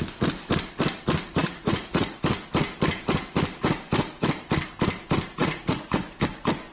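Power impact wrench running in reverse on a 13 mm socket and long extension, hammering a catalytic converter flange bolt loose in an even train of sharp knocks, about four a second.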